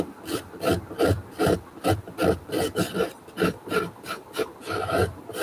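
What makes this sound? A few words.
pastel pencil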